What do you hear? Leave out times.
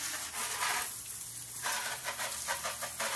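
Water from a garden hose spraying onto a motorcycle, a steady hissing spatter as the pre-wash shampoo and degreaser are rinsed off.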